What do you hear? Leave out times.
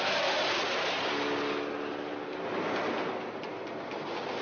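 Cars passing one after another on a road, each swelling and fading.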